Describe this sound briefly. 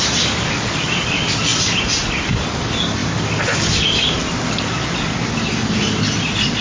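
Birds chirping on and off, with a few short soft calls from foraging hens and a steady low hum underneath.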